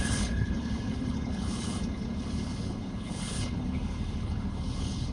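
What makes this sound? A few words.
steam locomotive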